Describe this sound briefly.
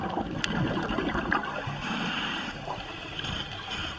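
Scuba diver breathing through a regulator, heard from underwater.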